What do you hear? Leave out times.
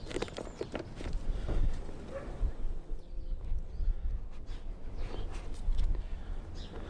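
Rustling and clicking of a waterproof Ortlieb frame bag's fabric, straps and plastic fasteners being handled and fastened around a bicycle's top tube.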